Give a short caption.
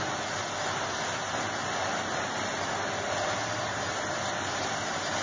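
Vermeer HG8000 grinder's 1,000 hp diesel engine running hard under load while it shreds trees: a loud, steady din of engine and grinding wood.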